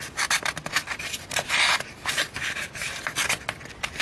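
Fingers rubbing and lifting the paper sheets of a small notepad glued into a handmade journal: a quick, uneven run of short rustles and dry ticks of paper.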